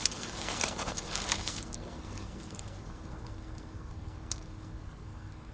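Water splashing and trickling for about two seconds, with small clicks, then it drops to a quiet background with a faint steady hum.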